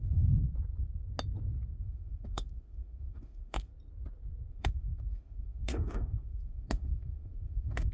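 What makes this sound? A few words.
wheelbarrow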